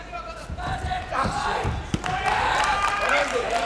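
Taekwondo sparring: several dull thuds of feet and kicks landing between about one and two seconds in, under shouting voices from coaches and crowd, with a call of "come on" at the very end.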